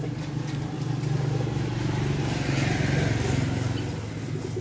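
Motor vehicle engine passing, its steady hum swelling for a couple of seconds and then fading. A brief high rising whistle comes near the end.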